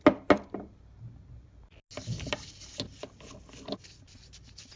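A few sharp knocks in the first second. Then, about two seconds in, a stiff bristle brush starts scrubbing an oil-soaked metal part of a disassembled air impact wrench: a steady scratchy rubbing with small clicks.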